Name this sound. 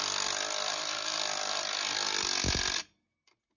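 power tool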